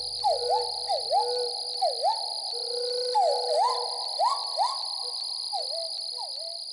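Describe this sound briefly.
Nature ambience: a steady high insect drone under an animal's repeated short calls, about fifteen of them, each swooping down and back up in pitch.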